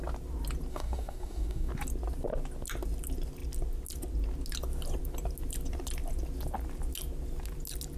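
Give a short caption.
Close-miked chewing of a mouthful of lasagna, with many short wet mouth clicks and smacks scattered throughout.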